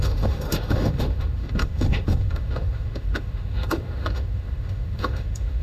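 Scattered light clicks and knocks as the gauge cluster of a 1984 Jeep Grand Wagoneer is worked loose from the dash. It ends in one loud, sharp snap as the cluster comes free.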